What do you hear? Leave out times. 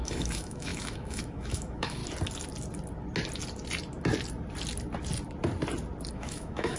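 A slotted wooden spatula mashing and stirring guacamole in a wooden bowl.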